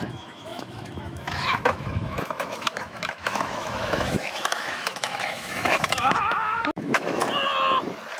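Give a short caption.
Skateboards on a concrete skatepark: urethane wheels rolling over the concrete, broken up throughout by sharp clacks and slaps of tails popping and boards hitting the ground.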